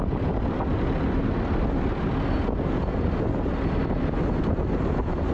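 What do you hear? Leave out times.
Steady road and wind noise of a car driving on an expressway, with wind buffeting the microphone in a low, uneven rumble.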